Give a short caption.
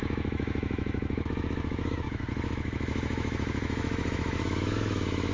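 Suzuki motorcycle engine running steadily with an even, rapid firing pulse as the bike rides slowly along a sandy dirt track.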